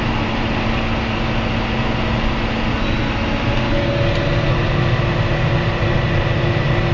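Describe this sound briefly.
John Deere 6215R tractor's diesel engine running steadily under working load, a continuous drone with steady tones throughout.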